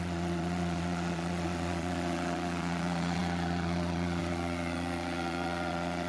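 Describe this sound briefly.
Diesel engine of heavy road-construction machinery running steadily at a constant pitch.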